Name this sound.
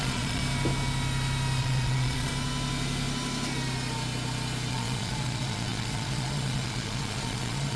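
van engine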